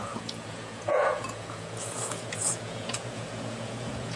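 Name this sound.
dog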